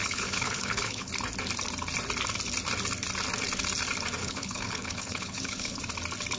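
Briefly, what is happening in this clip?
Water running steadily from a basin mixer tap into a glass vessel basin at full flow again after an airlock in the geyser's supply pipe has been cleared, with air bubbles from the airlock still coming out in the stream.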